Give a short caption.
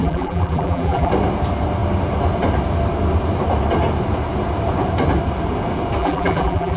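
Hankyu 8000 series electric train with a Toshiba GTO inverter running along the line, heard from inside the car: a steady rumble of wheels on rail, with a few sharp clicks over rail joints and a steady motor tone.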